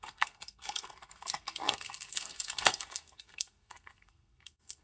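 Paper and plastic handling: a cardboard advent calendar door pushed open and a small clear plastic packet pulled out, crinkling with many light clicks for the first three and a half seconds, then only a few scattered clicks.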